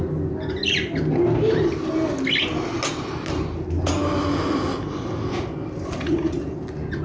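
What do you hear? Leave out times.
Budgerigars in a cage.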